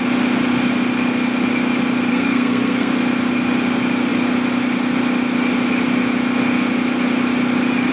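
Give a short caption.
Steady machine drone with a constant low hum and fixed high whines, unchanging throughout; no gunfire.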